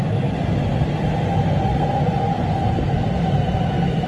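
X'Trapolis electric train running into an underground station platform: a steady heavy rumble of wheels on rail, with a faint whine that drifts slightly lower in pitch from about one and a half seconds in.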